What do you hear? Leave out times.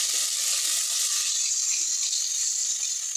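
A tempering of cumin, fenugreek seeds, green chillies and curry leaves sizzling in hot oil in a stainless steel pressure cooker. It is stirred, with scrapes and clicks against the steel.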